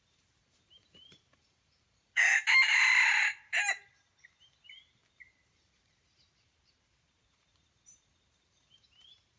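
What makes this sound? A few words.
rooster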